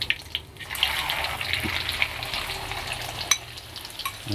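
Beaten egg hitting hot oil in a wok and frying, a dense sizzle and crackle that jumps up about a second in as the egg goes in. A few spoon clinks against the bowl, and a short voice sound near the end.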